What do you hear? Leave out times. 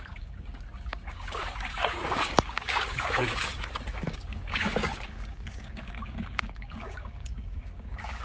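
Shallow muddy water trickling and sloshing as a person wades and works through it, with several louder splashes.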